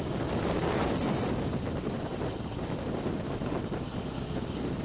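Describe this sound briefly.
Harley-Davidson Night Train's V-twin engine, fitted with a Screamin' Eagle 103-cubic-inch Stage II big bore kit, running steadily while the bike is ridden along the road. Wind noise buffets the microphone over it.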